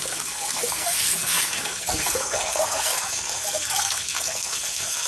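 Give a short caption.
Water trickling steadily into a fish pond, with a few faint ticks and rustles from grass being handled.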